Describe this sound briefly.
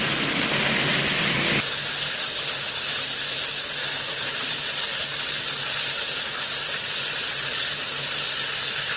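Twin-shaft industrial shredder running, its cutter discs tearing and crinkling a sheet of aluminium kitchen foil, giving a steady hissing, rustling noise over the machine's hum. The sound shifts abruptly a few times.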